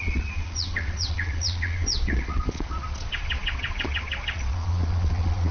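Nightingale singing: a phrase of four repeated down-slurred whistled notes, then a fast run of about eight short clipped notes in about a second, over a steady low rumble.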